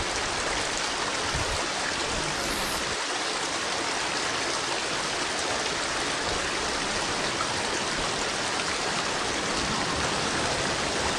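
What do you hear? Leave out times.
Steady rush of flowing river water, an even hiss.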